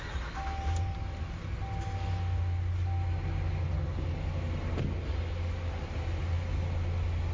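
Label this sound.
truck engine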